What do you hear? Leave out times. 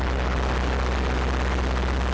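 Light aircraft engine running steadily in flight, heard on board, with a constant low hum under wind rush on the microphone.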